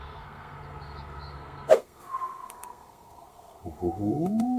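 A faint low hum that stops abruptly about two seconds in, then a few faint computer-mouse clicks. Near the end a man's voice rises into a long held "ooh".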